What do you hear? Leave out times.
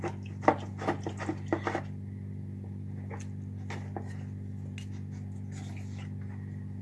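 Dog eating wet canned dog food from its bowl.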